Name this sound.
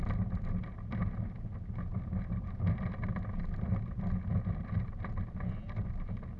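vehicle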